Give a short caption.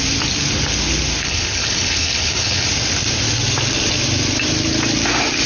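Chopped garlic sizzling in hot oil in a nonstick pot, with the scrape and tap of a wooden spatula stirring it. The steady sizzle changes level abruptly several times.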